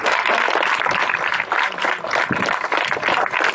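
A crowd of schoolchildren applauding: a dense, continuous patter of many hands clapping.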